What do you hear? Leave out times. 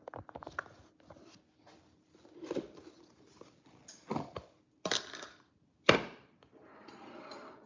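Handling noise from the plastic phone clamp holding the recording phone as it is adjusted and repositioned: irregular clicks, rubbing and knocks close to the microphone.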